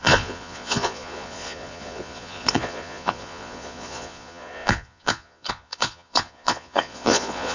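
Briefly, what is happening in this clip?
Knife splitting dry firewood into kindling: an irregular string of sharp cracks and knocks as the wood splits and the pieces are set down.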